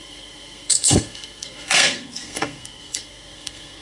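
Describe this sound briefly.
Metal clatter and clanks as a can and a small steel pot are handled over a lit alcohol stove.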